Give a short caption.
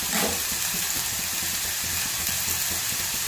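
Chopped onions sizzling in hot oil with mustard seeds in a steel pot: a steady high frying hiss, with a few sharp clicks.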